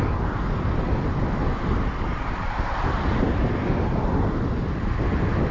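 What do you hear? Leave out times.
Road traffic: cars passing one after another close by a stopped motorcycle.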